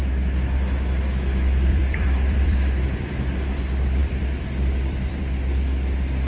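Steady low rumble and hum of running machinery.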